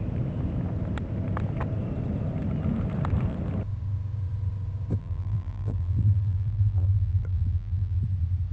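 A steady open-air rushing noise with a few sharp clicks, which cuts abruptly about four seconds in to a steady, muffled low rumble with scattered knocks: the sound a camera picks up under water.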